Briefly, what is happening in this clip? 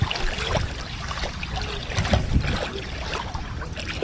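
Shallow water sloshing and splashing around bare legs as a person wades and sweeps a metal detector coil through it, in a run of small uneven splashes.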